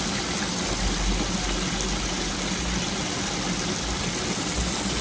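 Steady rushing and bubbling of water being aerated and churned in Bioponica bucket vortex aerators brewing liquid fertilizer, with a low hum underneath.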